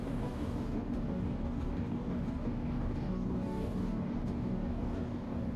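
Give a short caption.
Small USB-powered DC motor in a miniature model hand pump running steadily, working the pump handle back and forth with a continuous mechanical whir.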